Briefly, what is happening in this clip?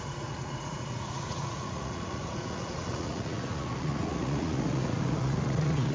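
An engine running steadily.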